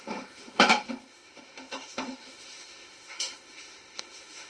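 Metal pressure cooker lid being fitted and closed onto the pot, clanking and scraping against the rim: several clanks, the loudest about a second in, then a few faint clicks.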